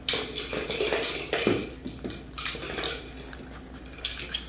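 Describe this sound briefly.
Bichon Frise puppies rummaging at a fabric snuffle toy for treats.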